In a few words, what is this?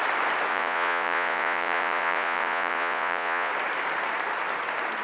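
audience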